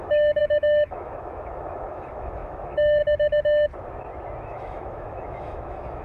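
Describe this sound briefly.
Morse code from the Elecraft K1 transceiver's speaker.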